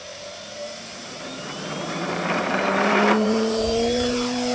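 Sebart Katana radio-controlled model aerobatic plane's motor and propeller throttling up for the takeoff run, the pitch rising steadily and then holding as it lifts off. A rushing noise swells and cuts off sharply about three seconds in, at the loudest point as the plane passes.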